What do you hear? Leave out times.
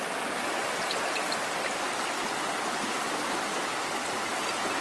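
Shallow stream rushing steadily over rocks.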